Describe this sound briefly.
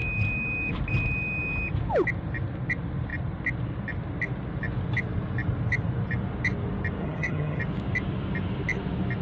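Car cabin at steady cruising speed in sixth gear: engine and road hum under a high seat-belt reminder chime, beeping evenly and steadily.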